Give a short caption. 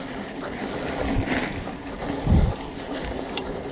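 Wind rushing over the microphone and tyres rolling on a dirt trail as a BMC Twostroke hardtail mountain bike is ridden at speed. Several heavy thumps and rattles come as the bike hits bumps along the way.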